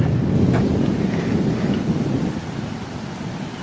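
Low rumbling noise that starts suddenly and fades away over a few seconds.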